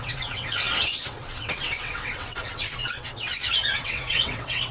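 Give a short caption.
Zebra finches calling.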